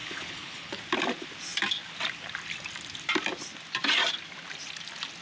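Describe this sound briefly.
Kitchen cooking sounds.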